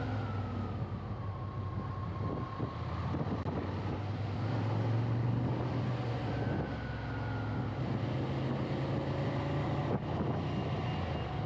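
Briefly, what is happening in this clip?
Ducati Scrambler's air-cooled L-twin engine running as the motorcycle is ridden, its pitch rising and falling with the throttle.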